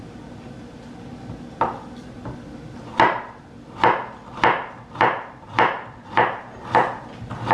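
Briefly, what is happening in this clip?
Chinese cleaver chopping carrot on a wooden cutting board.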